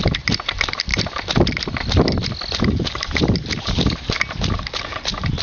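A runner's footfalls on wet asphalt in a steady rhythm of about two to three a second, mixed with the runner's hard breathing.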